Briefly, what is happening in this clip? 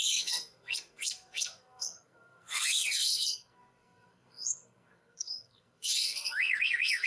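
Asian glossy starling (cucak keling) singing: short phrases of harsh, scratchy calls and sharp thin notes, separated by brief gaps.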